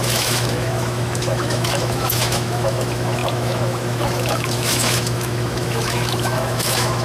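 Water splashing and trickling in a live-fish tank as a gloved hand scoops fish out, with several short splashes over a steady low hum.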